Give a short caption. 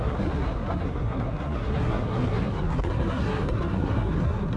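Strong storm wind buffeting the microphone aboard a sailboat, a loud, steady rush weighted to the low end, over the hiss of waves breaking along the hull.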